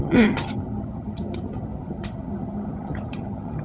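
Chewing a soft, moist chocolate chip cookie: faint wet mouth clicks at irregular intervals, after a brief 'mm' about half a second in. A low steady hum runs underneath.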